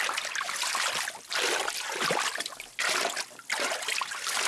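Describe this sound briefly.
Water splashing in a shallow pool: an uneven, rapid run of splashes, some louder than others.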